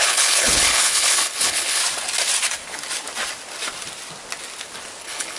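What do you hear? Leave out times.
Screwdriver working screws out of a metal mounting yoke, with metal parts being handled.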